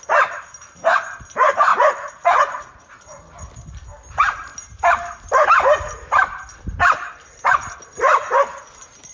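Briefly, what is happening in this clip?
Dog barking in quick runs of several barks.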